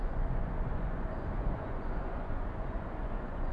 Directly under the bridge with lots of traffic, low frequency rumble from the maintenance chambers and gangways on the lower side of the bridge, audible expansion gaps, birds singing, wind in the trees, a jogger passing by
Binaural recording, Zoom F4 recorder, Soundman OKM II Klassik microphone with wind protection
Kiel, Germany, 24 May 2017, ~18:00